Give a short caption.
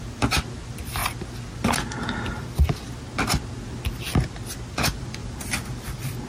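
Stiff chromium-finish trading cards flipped through by hand: faint, irregular clicks and snaps as each card is slid off the stack, with now and then a soft rub of card against card.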